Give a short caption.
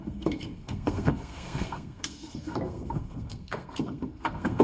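Irregular clicks, knocks and rubbing of plastic and metal as a car's in-line fuel filter and its fuel-line connectors are handled.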